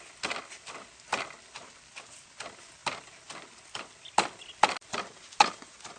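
Stone pestle pounding ingredients in a stone mortar, steady knocks about two a second, a few louder strikes around the middle.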